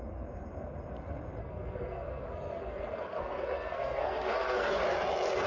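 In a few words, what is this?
jet engine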